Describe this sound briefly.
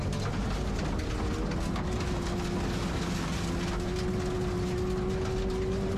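Race car engine under load heard from inside the stripped, caged cabin, with loud road and wind noise. The engine note climbs slowly and steadily in pitch.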